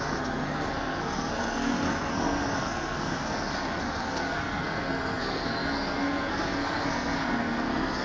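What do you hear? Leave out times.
Steady engine noise with a low hum that comes and goes.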